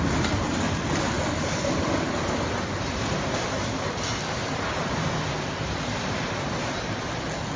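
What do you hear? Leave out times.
Sheet-metal filing cabinet parts being moved and handled on a concrete floor.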